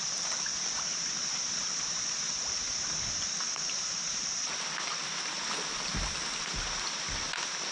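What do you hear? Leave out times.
Kayak paddle dipping and dripping in calm creek water, with a few sharp knocks and clicks, over a steady high drone of insects.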